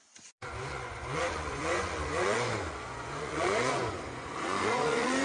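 Snowmobile engine revving up and down again and again, its pitch rising and falling about once a second. It starts suddenly about half a second in.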